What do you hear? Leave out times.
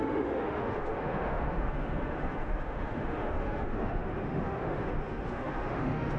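Jet engines of a Ryanair Boeing 737-800 rumbling as the airliner rolls out on the runway after landing.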